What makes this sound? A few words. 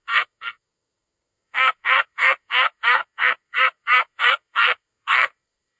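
birds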